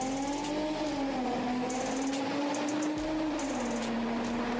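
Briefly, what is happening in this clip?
Mercedes-Benz W203 C-Class exhaust under acceleration inside a tunnel.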